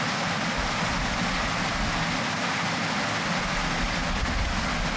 Dovestone Reservoir, Oldham, UK - Flowing water
Zoom H1 - Water flowing down a stone chute into the main reservoir
North West England, England, United Kingdom, 11 June